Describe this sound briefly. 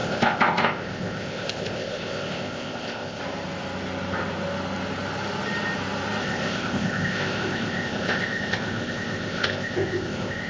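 Komatsu PC200 hydraulic excavator's six-cylinder diesel engine running steadily under working load in mud.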